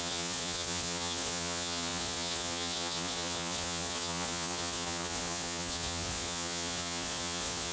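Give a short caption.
Heavy rain falling steadily: a loud, even hiss with scattered sharp ticks of drops striking close by.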